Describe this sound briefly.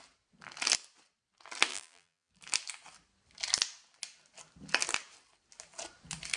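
Crunchy slime being squeezed and pressed by hand, giving crackling, popping clicks.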